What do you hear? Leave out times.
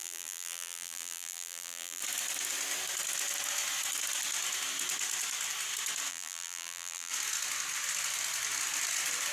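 Model E233-series electric trains running on layout track: a continuous fast clicking rattle of wheels on rails, with a faint motor hum underneath.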